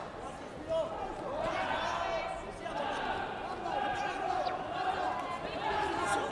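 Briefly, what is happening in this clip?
Overlapping voices of coaches and spectators calling out in a large sports hall.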